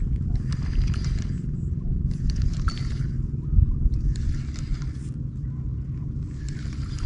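Spinning reel being cranked in short spurts, its gears and line roller whirring and clicking with each burst of turns, over a steady low rumble of wind on the microphone.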